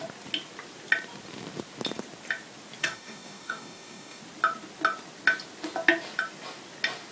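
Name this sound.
cat splashing water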